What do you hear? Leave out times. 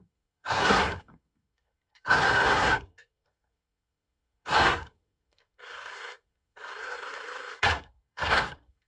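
Electric drive motors and plastic gearboxes of a HengLong 1:16 M26 Pershing RC tank whirring as it drives on a wooden bench, with the tracks rattling. It starts and stops in a string of short bursts.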